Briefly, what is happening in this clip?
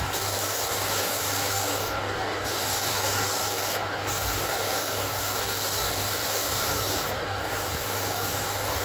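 Homemade wood lathe running on its single-phase 0.27 kW motor with a steady hum, while a strip of abrasive cloth is pressed against the spinning wooden handle: a loud rasping hiss that breaks off briefly a few times as the strip is shifted.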